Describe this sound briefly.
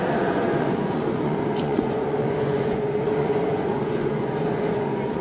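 A bus engine running, heard from inside the bus, with a few scattered light clicks and knocks.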